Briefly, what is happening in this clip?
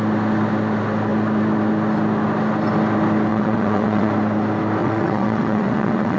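Bad Boy ZT Elite zero-turn mower running while mowing, its engine holding a steady drone.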